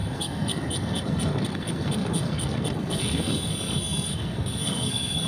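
Vehicle travelling at speed through a road tunnel: a steady low rumble of engine and road noise, with a high steady whine joining about two and a half seconds in.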